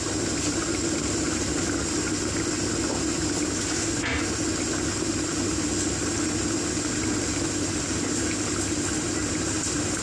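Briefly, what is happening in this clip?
A pot of red lentils boiling hard, a steady loud bubbling and hiss.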